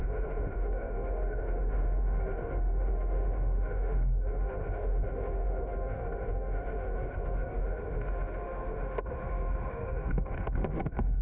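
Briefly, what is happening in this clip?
Riding bicycle with its on-board camera: a loud, steady low rumble of wind and road vibration, with a constant clatter of the bike and mount rattling.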